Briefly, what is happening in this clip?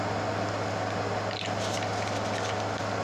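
Steady low electrical hum.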